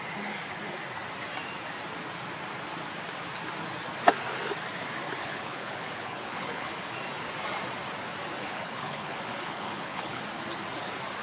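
Steady outdoor background hiss with an even, high-pitched drone running throughout, broken by one sharp click a little over four seconds in.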